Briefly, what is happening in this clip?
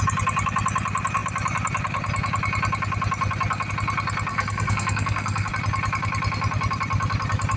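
Small stationary engine driving an irrigation water pump, running steadily at a fast, even beat with a constant whine above it.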